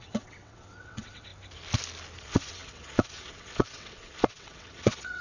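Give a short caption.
Long wooden pestle pounding dry spices in a stone mortar.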